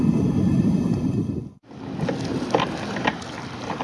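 Wind rumbling on the microphone beside choppy water, cut off briefly about two seconds in. After the break the wind is lighter, with a few short slaps of small waves lapping.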